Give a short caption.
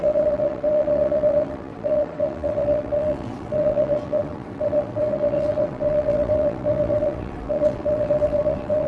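Morse code sent as a single steady beep tone in long and short elements: the transceiver's CW sidetone while it drives the linear amplifier to about 1100 W output on the 20 m band.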